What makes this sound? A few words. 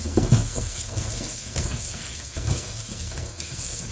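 running tap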